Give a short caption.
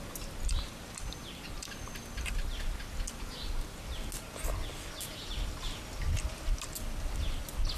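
Crisp fried fish being bitten and chewed close up, a run of sharp, irregular crunching clicks. Birds chirp in short strokes and a low rumble runs underneath.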